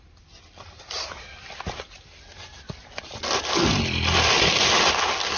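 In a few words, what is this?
plastic sheeting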